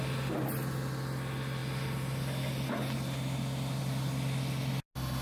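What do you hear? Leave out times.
John Deere 35D mini excavator's diesel engine running steadily.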